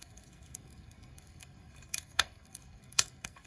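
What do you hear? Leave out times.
Kitchen knife chopping on a cutting board.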